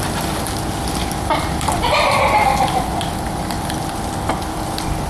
Binckhorst Den Haag, Netherlands - Chickens & Pigeons
Wild chickens live in the industrial area of the Binckhorst, Den Haag. Here they hang out on the street with some pigeons.
Zoom HnN Spatial Audio (Binaural decode)